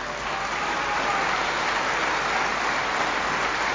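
A large audience applauding, the clapping swelling over the first second and then holding steady.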